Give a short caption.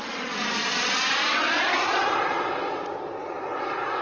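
Turbine engine of a Boomerang RC model jet on a low pass.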